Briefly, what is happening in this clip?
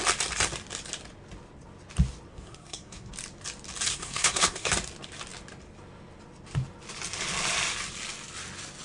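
Bowman baseball card pack wrappers crinkling and tearing in several bursts as packs are opened by gloved hands, with three short soft knocks in between.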